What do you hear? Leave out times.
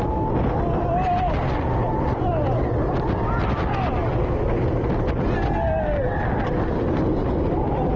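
Roller coaster train running at speed, heard from a rider's seat: wind buffeting the microphone over the train's rumble on the track, with riders screaming and shouting throughout.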